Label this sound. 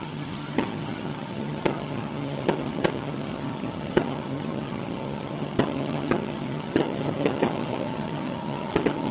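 motorboats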